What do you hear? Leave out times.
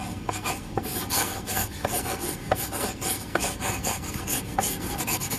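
Mechanical pencil scratching on paper in short, quick sketching strokes, with small ticks as the lead meets the page.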